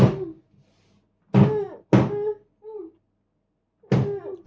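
A young child's high-pitched voice: short babbled syllables in a few quick groups, with pauses between them.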